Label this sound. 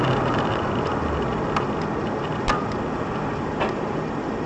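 vehicle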